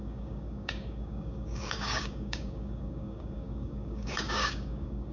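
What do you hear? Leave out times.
Kitchen knife cutting cherry tomatoes in half on a wooden cutting board.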